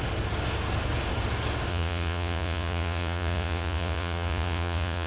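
Steady low hum with an even hiss: the room's background noise, with no other event.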